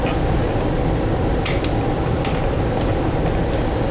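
A few faint, sharp clicks of small plastic parts as fingers try to push a microSD card into the card slot of a FrSky X9 Lite radio transmitter.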